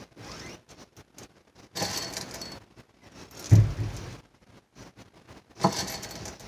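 Whole coffee beans being handled and pressed into the soft top of a soap loaf: scattered small clicks with two short bursts of rattling and rustling, and a dull bump about three seconds in.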